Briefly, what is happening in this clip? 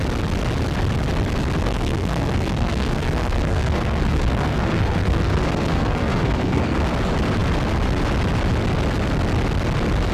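Car engine and wind noise heard from inside the cabin as the car is driven at speed on a racetrack, loud and steady throughout and overloading the recording.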